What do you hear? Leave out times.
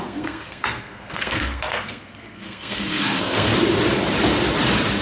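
Clear plastic grocery bags rustling and crinkling as packets are handled and pulled out of them.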